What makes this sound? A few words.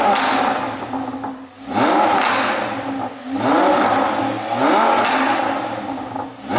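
car exhaust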